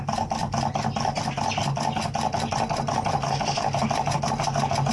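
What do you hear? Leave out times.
Model electromagnetic reciprocating motor, built after Magrini's design, running.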